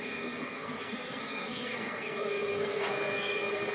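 Canister vacuum cleaner running steadily, its motor giving a whirring hiss with thin steady whines; a lower steady hum joins about two seconds in.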